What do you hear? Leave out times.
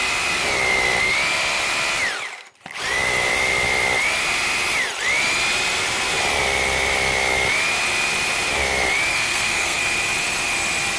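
Electric drill with a long 400 mm bit boring down into a concrete wall footing.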